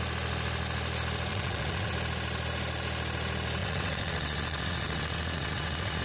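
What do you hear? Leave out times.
Deutz turbo-diesel engine of a 2004 Gehl 4640 skid steer loader idling steadily, heard up close from inside the open engine compartment.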